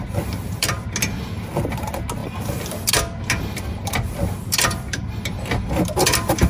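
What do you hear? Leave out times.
Socket ratchet wrench clicking in irregular runs as it is worked back and forth to loosen an E-Torx caliper bracket bolt.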